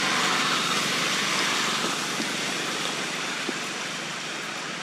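Steady hiss of outdoor background noise, fading a little toward the end, with a few faint ticks.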